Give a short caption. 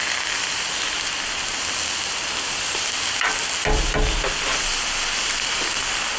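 Vegetables sizzling steadily on a propane flat-top griddle.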